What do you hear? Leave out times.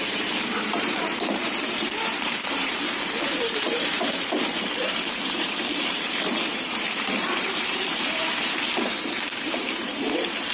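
Sliced bamboo shoots sizzling as they stir-fry in a frying pan, with a steady hiss and frequent short clicks and scrapes as a spatula stirs and tosses them against the pan.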